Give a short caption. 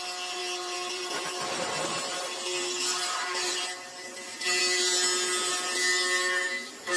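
Aluminium lock-slot milling machine (copy router) running with a steady whine while its cutter mills a lock slot in an aluminium door/window profile; the cutting noise swells louder several times as the handle guides the cutter.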